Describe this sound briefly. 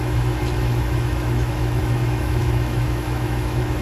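Induction cooktop running with a steady low hum, under spatula scraping and squishing of thick tomato sauce and a few sharp clinks of utensils on the pot.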